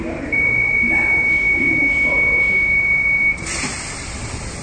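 Metro de Medellín train's door-closing warning: a steady high beep held for about three seconds, then a burst of air hiss as the doors slide shut.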